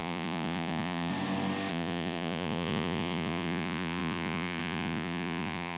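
Model floatplane's engine running steadily at high throttle as the plane takes off from the water and climbs away; it swells a little in the first second, then holds an even pitch.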